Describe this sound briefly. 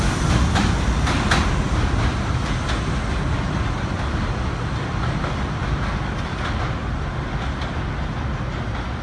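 An R68 subway train pulls out of an elevated station and runs away down the track.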